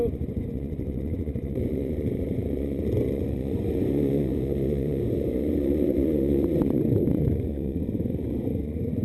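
Single-cylinder supermoto engine pulling through a shallow stream crossing, the revs rising and falling, with water splashing around the bike. A short voiced exclamation comes right at the start.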